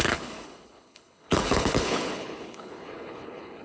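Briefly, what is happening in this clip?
Multi-shot consumer firework cake firing its aerial shells.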